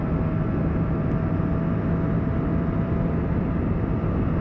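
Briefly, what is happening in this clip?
Motorcycle engine running at highway speed with heavy wind and road noise.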